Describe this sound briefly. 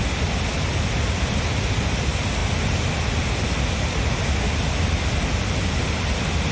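Floodwater rushing strongly and steadily out of an overflowing reservoir: a loud, even roar of water.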